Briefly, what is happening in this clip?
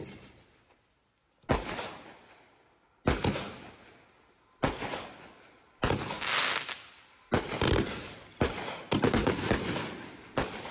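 Consumer aerial fireworks bursting overhead: an irregular run of sharp bangs, some in quick clusters, each trailing off.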